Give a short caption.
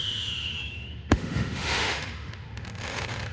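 Fireworks: a sharp bang.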